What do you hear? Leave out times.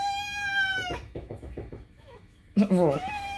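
Domestic cat meowing for food.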